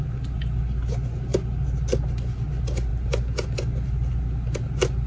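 A small blade cutting the stitching threads that hold a boot's welt: a series of short, irregular snips and clicks.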